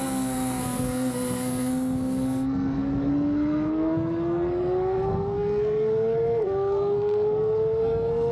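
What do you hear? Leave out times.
Suzuki GSX-R600 inline-four engine at high revs, with wind rushing past. The pitch dips early.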